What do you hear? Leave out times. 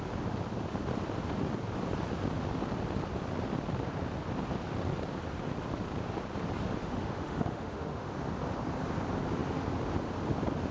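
Steady wind rushing over the microphone of a BMW R 1200 GS Adventure motorcycle at road speed, with its boxer-twin engine faintly underneath, its pitch drifting up and down a little.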